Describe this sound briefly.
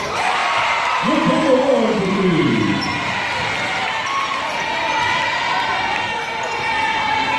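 A basketball bouncing on a hardwood court amid a steady hubbub of player and crowd voices, echoing in a gymnasium during a game.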